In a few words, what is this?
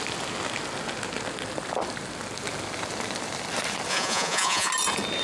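camp stove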